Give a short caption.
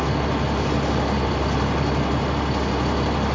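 Caterpillar C-9 ACERT diesel engine of a 2004 Neoplan AN459 articulated city bus, heard from the rear seat inside the bus, running steadily at an even low pitch.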